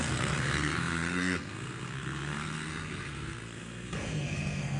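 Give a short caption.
Motocross bike engines revving hard and accelerating on a dirt track, pitch rising and falling with throttle and gear changes.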